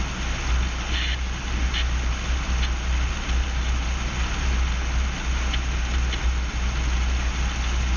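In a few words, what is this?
airplane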